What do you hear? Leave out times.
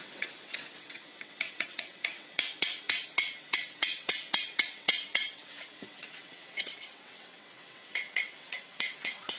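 Small hammer striking a casting mould over and over to knock it open around freshly cast metal parts.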